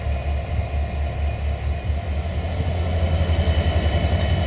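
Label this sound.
diesel locomotive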